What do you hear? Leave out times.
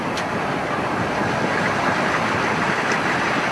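Single rifle shots cracking out over the steady running noise of a Humvee.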